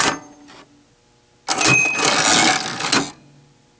Sound effects > Objects / House appliances
A foley recording of a vintage typewriter close to the microphone. Various typewriter sounds including typing, dings and roller mechanism.
Una grabación de foley de una máquina de escribir vintage a distancia cercana del micrófono. Sonidos de escritura, campana y mecanismo de rollo.